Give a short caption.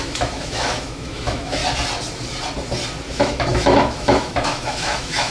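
Wooden spoon stirring chunks of chicken, bacon and mushroom coated in flour in a non-stick frying pan, scraping and knocking against the pan in irregular strokes.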